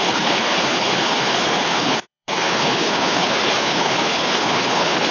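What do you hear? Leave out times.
Waterfall of over 30 m plunging down a rock wall: a constant, even rush of falling water.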